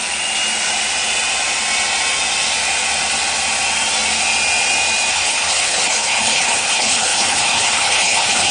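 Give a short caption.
Ignition test rig's electric motor spinning a KH400 pickup rotor at high speed, a steady whir.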